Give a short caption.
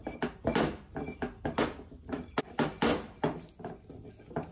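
Hand tap in a T-handle wrench being turned in a bolt hole of a tractor front-axle portal housing, chasing the threads.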